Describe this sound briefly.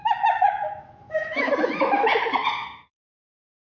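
Spotted hyena calling.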